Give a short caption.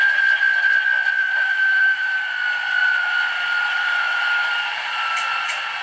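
LokSound Select Direct sound decoder in an HO scale Alco DL109 model playing the locomotive's shutdown sequence through its small speaker: the dual 539 prime movers running down.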